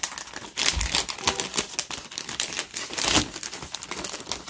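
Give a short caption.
Foil packaging of a Pokémon first partner pack and its booster packs crinkling as it is handled and opened and the boosters are pulled out.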